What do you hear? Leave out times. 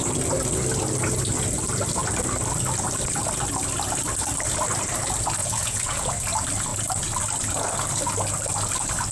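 Kitchen knife cutting raw beef liver into cubes on a wooden cutting board: many small, light taps and cuts of the blade, over a steady background hiss.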